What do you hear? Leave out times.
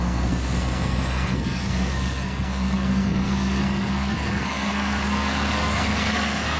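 Air horn on a passing semi truck, a loud chord of several notes held in long blasts, over the truck's engine and road noise.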